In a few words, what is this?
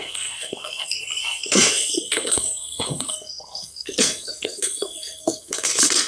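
harvesting chisel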